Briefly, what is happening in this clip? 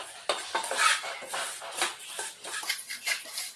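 Slotted wooden spatula scraping and tapping against a nonstick pot as grated coconut is stirred while it dry-roasts to brown. The scrapes and taps come quickly and irregularly.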